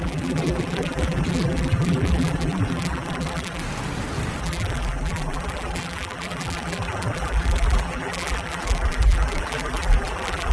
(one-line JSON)
{"title": "Rue de Vars, Chindrieux, France - Orage chaotique", "date": "2022-06-30 18:05:00", "description": "Orage très irrégulier avec pluie imprévisible, les coups de tonnerre se déroulent sans grondements prolongés, captation depuis une fenêtre du premier étage.", "latitude": "45.82", "longitude": "5.85", "altitude": "280", "timezone": "Europe/Paris"}